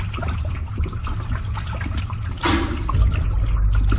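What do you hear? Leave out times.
Water draining and trickling through a pipe over a pump's steady low hum.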